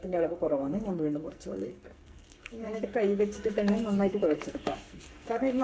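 A woman talking in three short stretches, with faint scraping and stirring of flour dough being mixed in a plastic bowl underneath.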